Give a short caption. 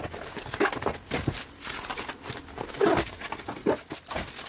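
IKEA fabric storage boxes being handled and opened out, with plastic packaging rustling: scattered rustles and soft knocks.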